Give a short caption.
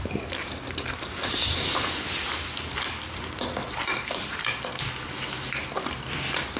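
Close-miked chewing of a khinkali dumpling in cream sauce: continuous crackly mouth sounds with many small clicks.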